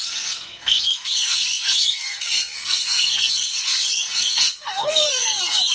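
A flock of lorikeets screeching and chattering, a dense run of short shrill calls without a break. About four and a half seconds in, a lower call slides down in pitch.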